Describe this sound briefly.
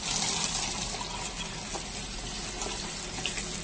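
Boiled chana dal and its cooking water poured into a pan of hot fried masala and stirred in with a spatula.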